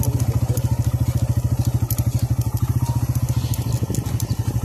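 Motorcycle engine running steadily at low speed with a rapid, even pulse, the bike rolling over a stony dirt road with faint clicks of gravel under the tyres.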